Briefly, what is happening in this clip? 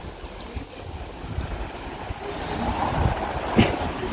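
Wind buffeting the microphone of a handheld camera on a moving bicycle, an uneven low rumble.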